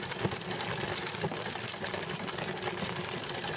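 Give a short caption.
Child's bicycle rolling fast over asphalt, heard close up: a loud, steady rolling rumble and clatter from the small tyre and frame.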